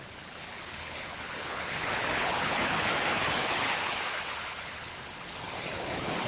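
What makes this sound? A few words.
ocean waves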